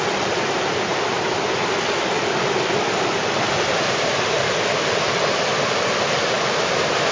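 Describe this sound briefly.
River rapids rushing over rocks: a steady, unbroken rush of water.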